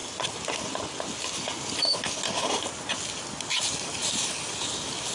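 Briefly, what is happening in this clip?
A metal spatula clicking and scraping in a frying pan as sauerkraut and corned beef sizzle, with the wood fire crackling in the small stove beneath. Sharp irregular clicks run throughout.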